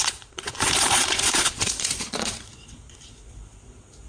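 Foil wrapper of a 2021 Topps Series 1 baseball card pack crinkling as it is torn open and peeled off the cards, in a run of crackles that stops about two and a half seconds in.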